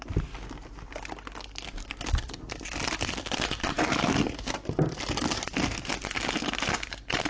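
Foil trading-card pack wrapper crinkling and crackling as it is handled and torn open, growing louder about two and a half seconds in.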